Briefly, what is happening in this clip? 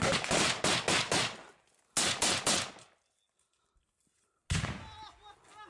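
Close automatic gunfire.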